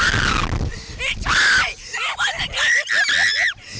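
Two riders on a Slingshot thrill ride screaming and laughing: three long, high screams with bursts of laughter between them. A loud low rumble of wind buffets the microphone underneath.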